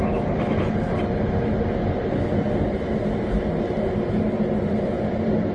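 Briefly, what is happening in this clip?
Electric passenger train running along the track.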